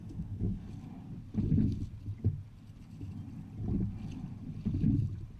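Quad sculling shell under way: wind on the microphone and water along the hull make a low rumble that swells and fades every second or so, with faint ticks.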